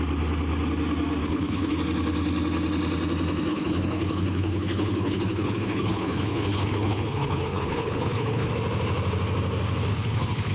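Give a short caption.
Diesel locomotive passing.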